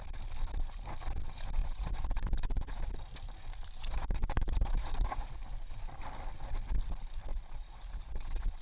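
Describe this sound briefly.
Heavy wind rumble buffeting a rider-mounted camera's microphone as a GT Zaskar LE hardtail mountain bike runs fast down a dirt trail. Frequent sharp rattles and knocks come from the bike jolting over bumps.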